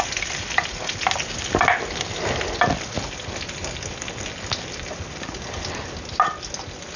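Melted butter sizzling faintly in a hot frying pan as honey is poured in, with a few light clicks and taps scattered through it.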